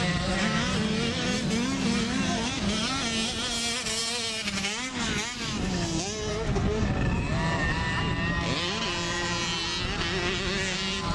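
Several motocross dirt bike engines racing at once, overlapping, each rising and falling in pitch as the riders rev up, shift and back off through the jumps and turns.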